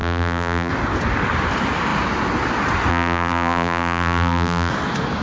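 A car driving past on a nearby road: its noise swells to a peak about four seconds in and then fades, over a low rumble of wind on the microphone.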